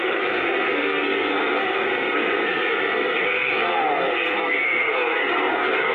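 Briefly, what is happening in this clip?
Bearcat CB radio on channel 28 receiving weak distant skip: a steady hiss of static with faint, garbled voices and wavering whistles drifting through it, too broken up to make out. It sounds thin and band-limited, as a radio speaker does.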